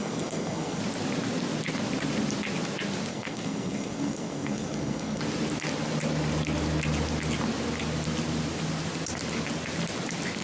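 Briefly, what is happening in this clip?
A cat chewing soft canned fish: faint, irregular wet clicks and smacks from its mouth.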